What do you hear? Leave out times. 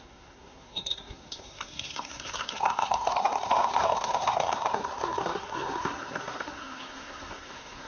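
Coca-Cola poured from a can into a glass mug.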